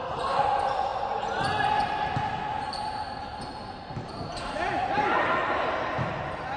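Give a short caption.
Futsal ball being kicked and bouncing on a wooden indoor court, the impacts echoing in a large hall, with players' voices calling out over the play.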